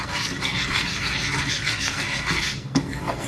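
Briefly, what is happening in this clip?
Metal spoon scraping and stirring against the sides and bottom of a stainless steel saucepan, working melted ghee and jaggery into a thick syrup, with a few short pauses.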